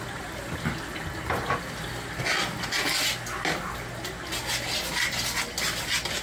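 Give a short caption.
Metal spoon stirring and scraping around a large aluminium pot of onions, tomato and seasoning in oil.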